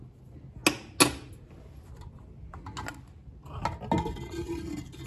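Steel spoon clinking against a stainless steel pressure cooker container of cooked rice: two sharp clinks about half a second in, then softer scraping and scattered clicks as the rice is stirred and the container is handled.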